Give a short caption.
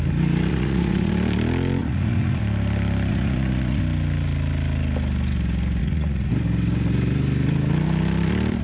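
Honda Transalp XL750's parallel-twin engine under way off-road.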